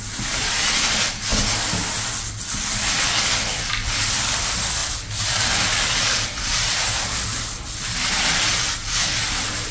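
Paint roller on an extension pole rolling the first coat of floor finish onto a hardwood floor: a soft swishing hiss that swells and fades with each back-and-forth stroke, a little over a second per stroke. There is a short knock about a second in.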